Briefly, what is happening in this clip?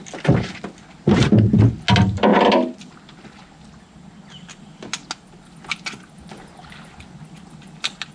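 Knocks and thumps on an aluminium jon boat as a caught bass is put away and someone steps across the deck.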